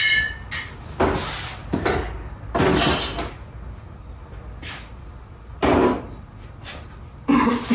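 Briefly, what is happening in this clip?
Metal parts and hand tools clanking on a workbench during carburetor disassembly.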